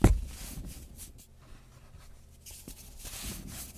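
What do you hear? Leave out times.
Hands crumbling and squeezing gritty pressed baking soda blocks and digging into loose baking soda powder, with irregular soft crunching and rubbing.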